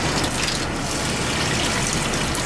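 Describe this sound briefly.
Running tap water in a stainless-steel sink while fish pieces are rinsed in a bowl.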